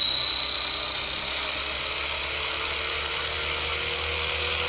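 Blade Fusion 360 Smart electric RC helicopter spooled up in idle-up mode: a steady high motor whine over a low rotor hum, its pitch creeping slowly upward as the head speed comes up.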